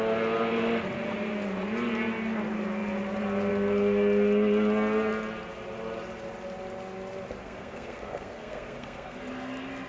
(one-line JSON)
{"title": "Porcen di Pedavena BL, Italia - Rally in Pedavena", "date": "2019-10-19 15:00:00", "description": "XXXVII Pedavena - Croce d'Aune, Campionato Italiano Velocità Montagna (Rally).\nDeafening noise of cars on the pass and the delicate sound of rain.\nSony PCM-D100", "latitude": "46.05", "longitude": "11.87", "altitude": "505", "timezone": "Europe/Rome"}